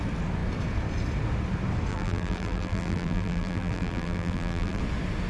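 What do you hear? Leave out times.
City street traffic.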